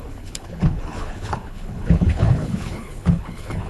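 Offshore fishing boat at sea: a low rumble of engine and hull noise with a few irregular low thumps.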